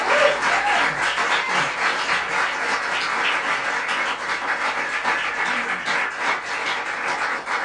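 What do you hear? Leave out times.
Audience applauding in a small room.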